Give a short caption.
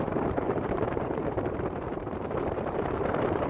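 Wind rushing in at an open car window while driving, buffeting the microphone, over steady road noise: a loud, even rushing sound.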